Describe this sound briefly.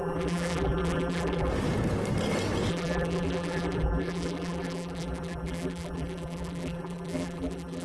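Heritage electric tram running along its street track, a noisy rumble of wheels on rail with a low hum.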